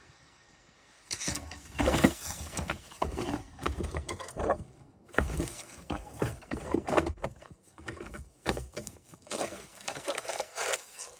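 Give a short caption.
Old moose shoulder blades raked and scraped through brush and spruce branches in irregular crunching strokes, imitating a bull moose thrashing brush with its antlers as a call.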